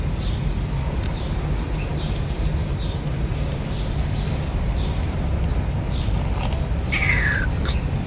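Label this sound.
animal call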